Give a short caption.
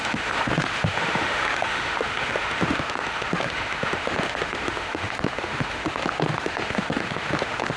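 Steady rain, with many sharp, irregular ticks of drops striking close by.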